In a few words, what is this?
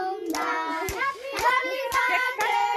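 clapping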